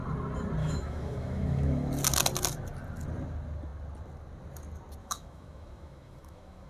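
Crispy kerupuk crackers crunching: a dense run of crackles about two seconds in, then a few single sharp snaps around four and a half seconds in.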